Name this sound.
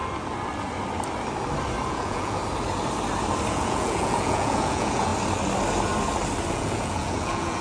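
car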